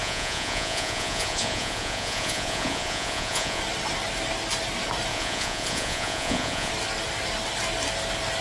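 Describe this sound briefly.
Knife slicing through a red cabbage held in the hand, giving many short, irregular crisp cuts over a steady background hum.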